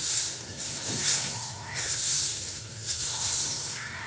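Male Indian peafowl shaking its fanned train during the courtship display: a dry, hissing rustle of the feathers that comes in repeated bursts, about one or two a second.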